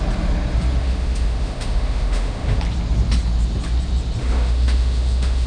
Luye Station, Luye Township - Quiet little station
Quiet little station, At the station, Traffic Sound
Taitung County, Taiwan, 7 September, ~09:00